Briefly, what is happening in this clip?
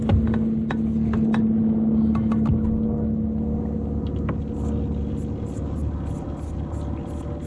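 Steady low hum of a boat's electric trolling motor at slow trolling speed.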